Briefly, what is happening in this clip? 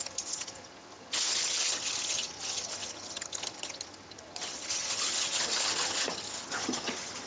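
Plastic bags crinkling and rustling in irregular bursts as plastic-wrapped fireworks are lifted out of a cardboard box and handled, with a few light knocks.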